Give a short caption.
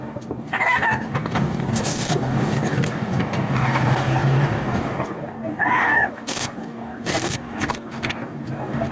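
A few sharp metallic knocks as steel flat-bar pieces are set into a motorcycle mag wheel.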